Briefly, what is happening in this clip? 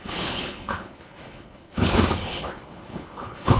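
A golden retriever and a Labrador puppy play-fighting, with breathy huffs and mouthing noises that come in about five short bursts.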